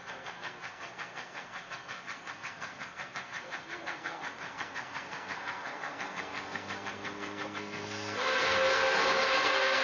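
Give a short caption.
Nickel Plate Road 765, a 1944 Lima-built 2-8-4 Berkshire steam locomotive, approaching with a steady rhythm of exhaust chuffs.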